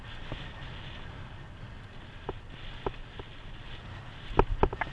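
Bicycle riding fast over a rough grass-and-dirt track: a steady rumble of wind and tyres on the camera, broken by sharp knocks and rattles as the bike jolts over bumps, several in quick succession near the end.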